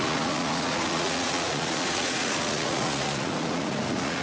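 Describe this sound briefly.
Several hobby stock race cars running hard around a dirt oval, their engines continuous with pitch rising and falling as they go through the turns.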